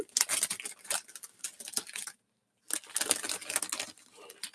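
Crinkling and rustling of a clear plastic comic-book bag being handled. The sound cuts out completely for about half a second midway.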